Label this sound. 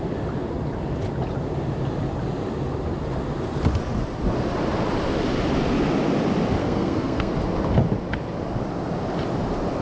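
wind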